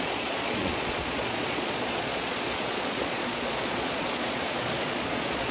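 Waterfall of thin cascades spilling down a mossy rock face: a steady, even rush of falling water.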